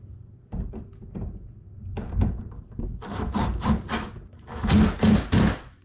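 Cordless drill driving bolts into a wooden furniture panel in short bursts, with knocks and rubbing of the wood between them. The loudest bursts come about four and a half seconds in.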